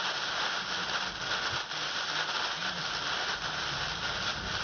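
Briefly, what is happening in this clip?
Torrential wind-driven rain pelting a car's windshield and body, heard from inside the cabin as a steady, dense hiss and drumming.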